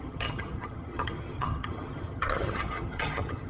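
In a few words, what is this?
robot arm joint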